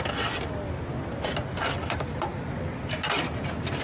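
Metal skewers and a knife clinking and scraping as grilled mutton chunks are pushed off the skewers into a metal pot, in a run of sharp clicks. The loudest scrape and clatter comes a little past three seconds in.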